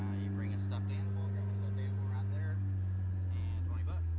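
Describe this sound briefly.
A car's engine running on the road in an open cockpit.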